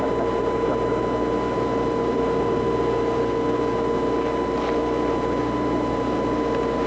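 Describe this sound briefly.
Steady drone of a boat's engine under way, mixed with the rush of wind and wake, with a constant high tone over it.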